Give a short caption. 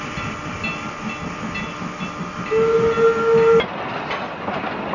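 New South Wales 30 class tank steam locomotive hissing steam as it works.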